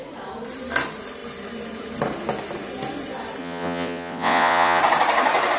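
Small LEGO WeDo 2.0 electric motor whirring steadily as it winds the model helicopter's chain line back up, starting about four and a half seconds in. A few light clicks come before it.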